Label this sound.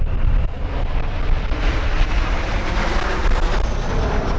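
jet aircraft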